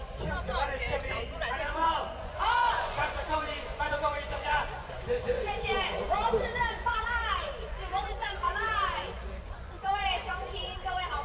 Ketagalan Boulevard, Taipei - Ketagalan Boulevard
Ketagalan Boulevard, Distant election propaganda speeches, The crowd to participate in election campaigns, Rode NT4+Zoom H4n
台北市 (Taipei City), 中華民國, 10 December